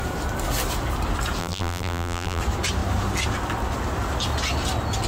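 Six-week-old puppies playing: scattered faint clicks and small squeaks over a steady low rumble.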